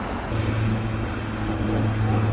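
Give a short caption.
Twin-turboprop Beechcraft King Air 350 flying overhead: a steady propeller drone with several low held tones that swell and fade as it passes.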